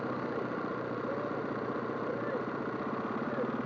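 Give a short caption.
Enduro dirt bike engines idling.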